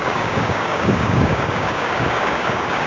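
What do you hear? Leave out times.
Heavy rain and rushing floodwater: a loud, steady noise with no distinct events.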